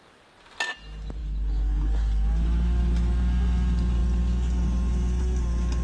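A motor starts with a click about a second in, spins up over about a second, then runs loud and steady with a deep drone.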